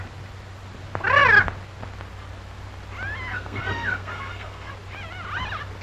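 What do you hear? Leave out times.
A cat meowing over and over.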